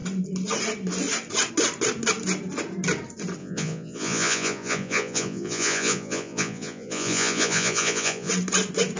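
A spoon scraping and pressing cooked tomato pulp through a metal mesh sieve, a rapid run of wet rasping strokes that thickens into steady rubbing for a couple of stretches, to force the sauce out and leave the skins and seeds behind.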